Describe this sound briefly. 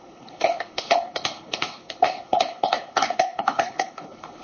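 Forks clinking and scraping on a metal baking tray while food is picked off it.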